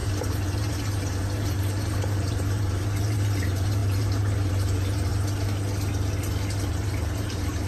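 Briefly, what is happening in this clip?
Aquarium pump and filter running: a steady low hum with water trickling and faint scattered bubbling ticks.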